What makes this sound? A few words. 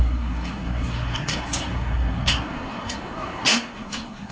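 bicycle repair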